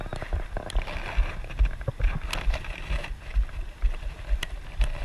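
Wind gusting on the microphone over the wash of shallow surf, with scattered sharp clicks.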